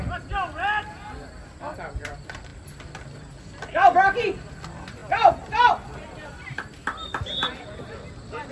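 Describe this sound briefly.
Voices at a youth football game: background chatter and calls from the sideline.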